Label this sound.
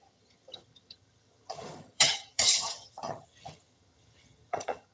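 ladle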